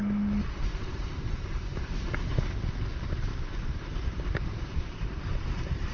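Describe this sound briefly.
Water and wind rushing past a camera towed behind a ski boat, a dense low rumble.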